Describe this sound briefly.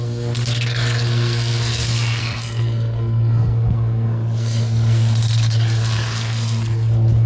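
Expanding spray foam hissing out of an aerosol can in two bursts.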